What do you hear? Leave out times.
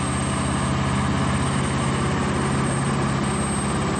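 Scania R580 truck's V8 diesel engine running steadily.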